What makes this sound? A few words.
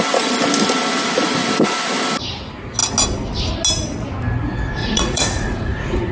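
keyboard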